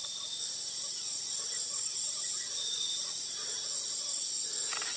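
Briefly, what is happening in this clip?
Rainforest insects such as crickets calling in a steady, high-pitched chorus.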